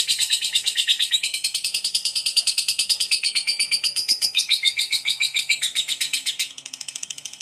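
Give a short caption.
Fischer's lovebird giving a long 'ngekek' chatter.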